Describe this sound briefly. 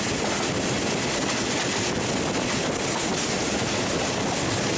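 Passenger train of the State Railway of Thailand running along the line, heard at an open carriage window: steady rolling wheel and wind noise.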